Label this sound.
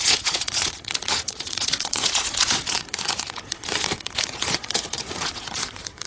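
plastic bag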